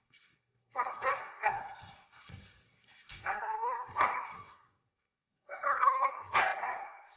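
Husky yipping and yowling in pitched, rising-and-falling calls, in about four bursts with short pauses between them.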